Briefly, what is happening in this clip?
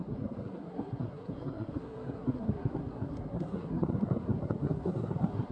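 Wind buffeting the microphone in uneven gusts, over a faint low steady hum.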